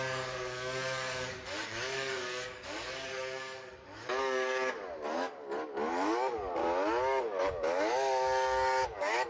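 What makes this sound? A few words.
snowmobile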